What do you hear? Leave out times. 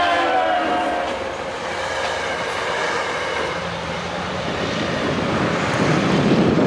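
SunRail commuter train behind an MP32PH-Q diesel locomotive approaching and sounding its horn in two long blasts with a short break between them. The horn's pitch drops as the train passes, and the rumble and wheel clatter of the passing cars follow.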